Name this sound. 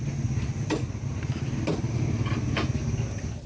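engine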